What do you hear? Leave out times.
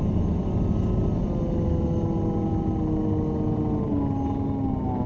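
A MAN Lion's City CNG bus's six-cylinder natural-gas engine and ZF Ecolife automatic gearbox, heard from on board as a whine over a low road rumble, its pitch rising and falling as the bus accelerates, changes gear and slows.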